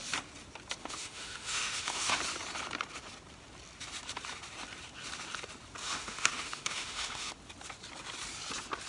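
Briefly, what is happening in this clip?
Newsprint grocery ad flyers rustling and crinkling close up as they are picked up, opened and their pages turned.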